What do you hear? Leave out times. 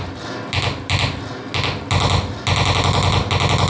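Prepared, amplified hurdy-gurdy played in free improvisation: a quiet low hum.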